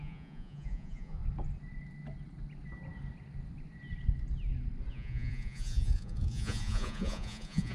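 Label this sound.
water lapping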